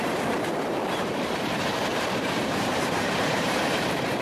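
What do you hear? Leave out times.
Freight train of boxcars rolling past close by.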